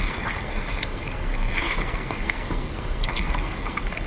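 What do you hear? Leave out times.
Kayak paddle blades dipping into calm river water with light splashes at each stroke, over a low wash of water moving along the hull.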